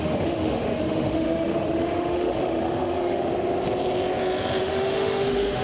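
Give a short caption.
Charger-class short-track race car's engine running hard at race pace.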